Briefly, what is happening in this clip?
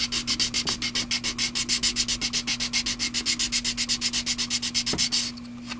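A small plastic model-kit part rubbed back and forth on a sanding sponge.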